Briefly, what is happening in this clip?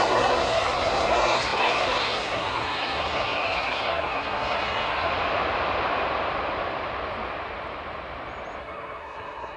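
Twin jet engines of a Boeing 767 freighter roaring steadily as it touches down and rolls out on the runway, the sound fading gradually as the aircraft moves away.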